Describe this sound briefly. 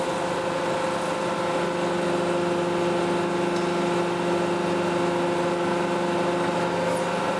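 Hydraulic press's pump motor running under load as the ram presses down on plywood: a loud, steady hum made of several tones at once.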